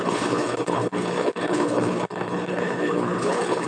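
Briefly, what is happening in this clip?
Juki industrial sewing machine: the motor hums steadily.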